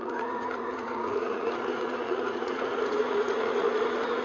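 Electric stand mixer starting up and running steadily on its motor with a constant hum, its paddle beating a cup of room-temperature butter until creamy.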